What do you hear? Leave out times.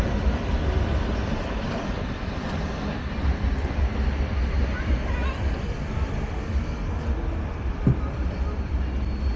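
Outdoor city ambience: indistinct chatter of people over a steady low rumble of traffic.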